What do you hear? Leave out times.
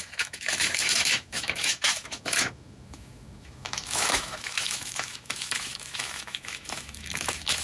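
Packaging being handled: bouts of crinkling and tearing, broken by a few sharp taps and short pauses.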